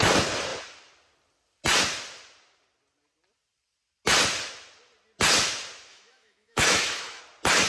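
Seven single shots from an M4-style rifle fired semi-automatically at uneven intervals, the last two close together. Each shot rings out and fades over about a second.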